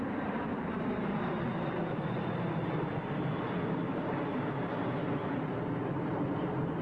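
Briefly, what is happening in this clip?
B-52H Stratofortress's eight TF33 turbofan jet engines running at high power as the bomber lifts off and passes overhead: a loud, steady jet noise with faint tones that slowly fall in pitch.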